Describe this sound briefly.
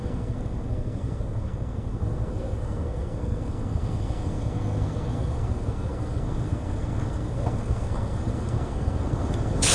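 Yamaha FZ motorcycle riding through road traffic, with a steady low rumble of engine and road noise.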